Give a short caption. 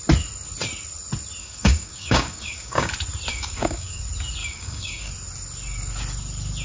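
Sharp chopping strikes of a blade cutting bamboo shoots out at the base.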